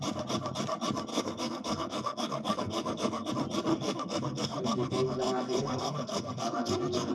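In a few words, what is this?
grater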